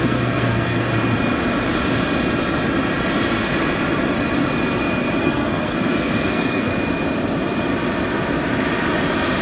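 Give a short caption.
Jet airliner engines running steadily at low power, a dense rushing noise with several whining tones on top.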